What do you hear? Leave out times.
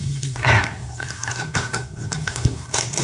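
Fresh fruit and vegetables being cut with a knife: a series of crisp slicing cuts and sharp knocks, some in quick runs.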